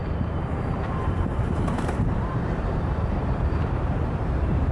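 Wind buffeting the microphone as a steady low rumble, with a couple of faint, brief chirps about a second and two and a half seconds in.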